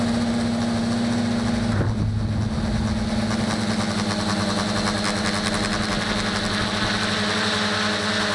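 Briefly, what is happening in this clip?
Tricopter's three electric motors and propellers whining steadily, heard close from the craft's onboard camera.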